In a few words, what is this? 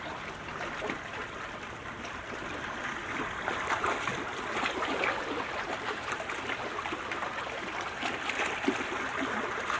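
kayak paddle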